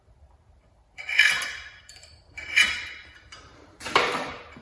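Steel hand scribe scratching along a steel rule and a layout-fluid-coated steel tube: three short metallic scrapes, about a second in, near the middle and near the end, each ringing briefly as the steel resonates.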